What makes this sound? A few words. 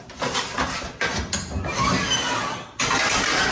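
oven door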